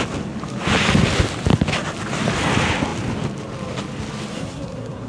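Wind gusting on the microphone in three swells, with a few soft knocks about one and a half seconds in.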